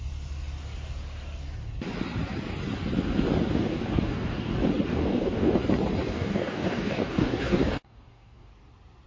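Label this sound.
wind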